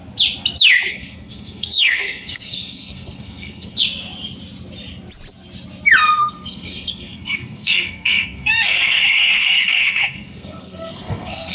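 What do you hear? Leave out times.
Caged raja perling (Sulawesi myna) calling actively.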